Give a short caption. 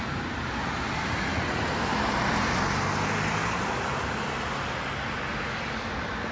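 Cars passing on the road.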